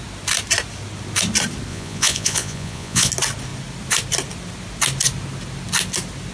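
Small craft scissors snipping short cuts into the edge of a patterned paper cone to make a frill: crisp snips about once a second, many as quick pairs.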